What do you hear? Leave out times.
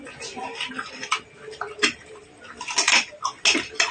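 Eating by hand from steel plates: scattered small clicks, taps and mouth smacks of fingers working rice and curry and people chewing.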